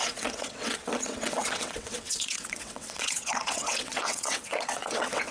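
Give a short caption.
Close-miked eating of crisp fried cheese balls: a dense, steady run of crunching bites and chewing.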